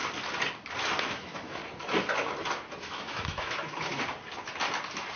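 Knife slicing and sawing through a raw pork hind leg: irregular scraping, rasping cut strokes, with a low thump a little past the middle.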